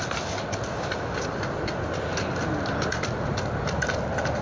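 Hens pecking grain from plastic feeding dishes: irregular light clicks and taps, several a second, over a steady low background noise.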